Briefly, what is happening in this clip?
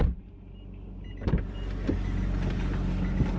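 Inside a parked car's cabin.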